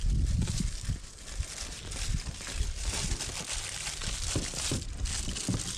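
Aluminium foil crinkling and rustling as it is handled, with irregular low bumps.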